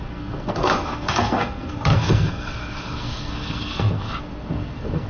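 Metal bench scraper knocking and scraping on a wooden countertop as diced tomatoes are scooped up with it: a few sharp knocks, then a stretch of scraping from about three to nearly four and a half seconds in.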